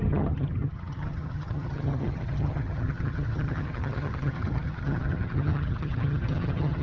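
Wind buffeting the microphone during a Onewheel XR ride: a heavy, gusty rumble, loudest right at the start.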